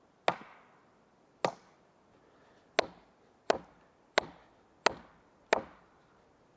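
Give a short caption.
Wood being struck by a hand tool over and over.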